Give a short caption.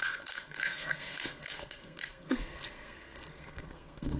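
Close-miked chewing and crunching of panipuri, the crisp fried puri shells breaking in the mouth.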